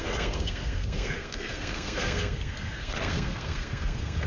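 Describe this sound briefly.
Wind rumbling on the action-camera microphone while a mountain bike descends a rough enduro trail at speed, with frequent knocks and rattles of the bike over the ground.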